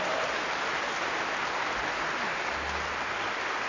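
Audience applauding, a steady dense clapping.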